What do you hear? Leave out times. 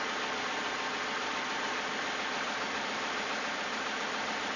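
2010 Toyota Camry's 2GR-FE 3.5-litre V6 idling steadily with the hood open, a few minutes into warming up from a cold start.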